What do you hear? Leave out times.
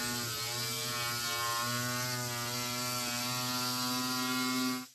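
Handheld electric angle grinder with a flap disc, running as it sands a plywood board.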